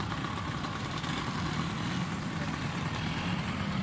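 Many Vespa scooter engines running at low speed together as a slow column rides past, making a steady mixed engine drone.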